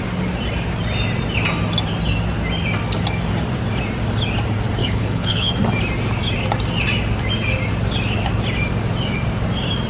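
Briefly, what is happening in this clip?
Small birds chirping repeatedly over a steady low hum, with a few light clicks and taps of metal pipe fittings as a pressure gauge is threaded on by hand.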